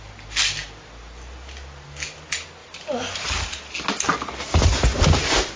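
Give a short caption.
Small plastic toy train being handled: scattered light clicks and rattles of plastic.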